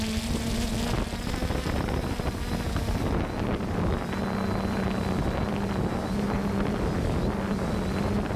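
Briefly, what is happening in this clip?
Quadcopter drone's propellers humming steadily, picked up by its on-board camera, with wind noise on the microphone.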